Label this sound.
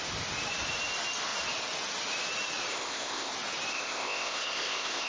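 outdoor ambience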